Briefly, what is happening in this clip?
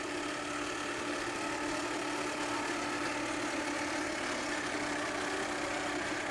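Toy bubble lawn mower's small motor running, a steady unbroken buzz while it is pushed along.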